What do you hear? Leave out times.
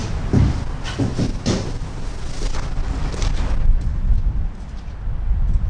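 Wind buffeting the camera microphone as a heavy, fluctuating low rumble.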